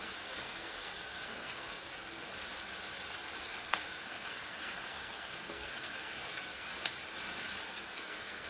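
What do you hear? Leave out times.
Chicken, tomatoes, onion and peppers sizzling in a nonstick frying pan while a silicone spatula stirs them, with a few sharp taps of the spatula on the pan.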